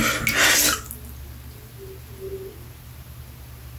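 A brief rushing, hissing noise in the first second, then near silence.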